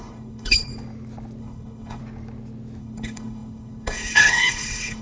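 Electric retract unit on a model jet's nose gear whirring for about a second as its small motor drives the gear down to the extended position. A short high chirp comes about three seconds earlier, and a steady low hum runs underneath.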